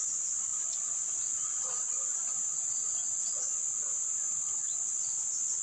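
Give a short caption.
Steady, high-pitched drone of insects in the woodland.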